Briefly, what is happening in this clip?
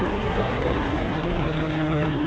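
Small engine of an RC model airplane running hard in flight, heard loud from a camera mounted on the plane. Its note drifts up and down as the plane manoeuvres.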